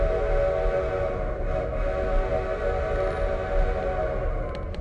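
A steam locomotive's whistle blowing one long, steady blast of several notes at once, dying away near the end, over the low rumble of the train running.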